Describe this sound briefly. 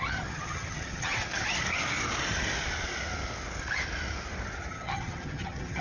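Brushless electric drivetrain of an Arrma Typhon TLR Tuned 1/8 RC buggy (1650 kV Max6 motor on 6S) whining up and down in short throttle blips on light throttle, with tyre noise on concrete. There are several rising and falling whines.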